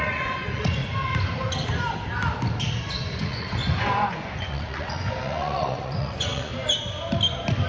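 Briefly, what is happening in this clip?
Basketball bouncing on a hardwood gym floor, with scattered sharp knocks throughout. Voices of players and spectators overlap and echo around a large hall.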